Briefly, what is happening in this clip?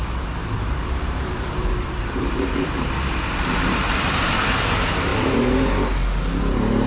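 City street traffic: car engines running and passing by at close range.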